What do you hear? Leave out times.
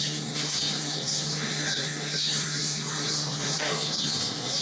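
Birds chirping.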